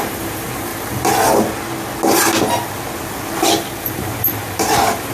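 A spatula scraping through chopped snake gourd and grated coconut in a pan while stirring: six short scrapes about a second apart, over a faint steady hum.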